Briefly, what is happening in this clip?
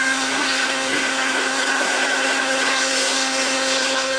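Steady running drone of fish-processing machinery in a factory vessel's steel processing space, with several steady whining tones and a few short knocks.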